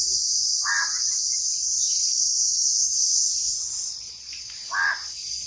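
Steady high-pitched buzzing chorus of insects, typical of crickets or cicadas, easing slightly about three and a half seconds in. Two brief faint chirps come through, about half a second in and about four and a half seconds in.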